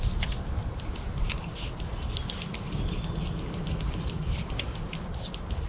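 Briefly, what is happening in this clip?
Small irregular clicks and scratches of a plastic drinking straw being worked into a freshly drilled tap hole in birch bark by hand, over a steady low rumble.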